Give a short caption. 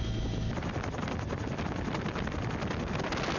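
Helicopter rotor and engine noise heard through the open cabin door.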